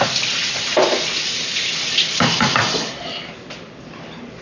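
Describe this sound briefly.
Cold brew coffee pouring into a plastic fermenter.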